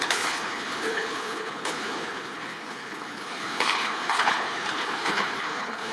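Ice hockey play heard from the stands: skates scraping and carving on the ice as a steady rushing noise, with sharp clacks of sticks and puck, the loudest cluster about three and a half seconds in.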